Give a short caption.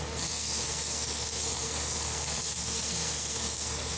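Sauce-coated chicken wings sizzling on the hot grate of a Big Green Egg charcoal grill as they are set back on by hand.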